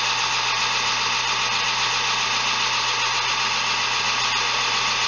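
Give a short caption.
Metal lathe running steadily while taking a turning cut on a thin-walled part: a constant motor and drive hum with several steady tones.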